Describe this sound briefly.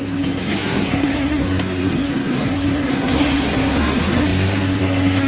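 Machinery running steadily: a constant hum holding one pitch over a low drone.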